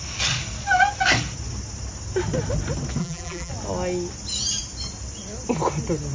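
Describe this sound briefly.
Outdoor ambience: a steady low background with a few short chirping calls and faint, distant voices scattered through it.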